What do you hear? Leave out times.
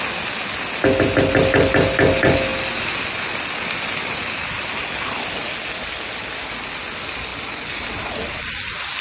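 Chicken karahi frying in a large steel pan over a gas burner: a steady sizzling hiss.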